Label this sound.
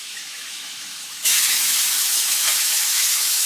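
faucet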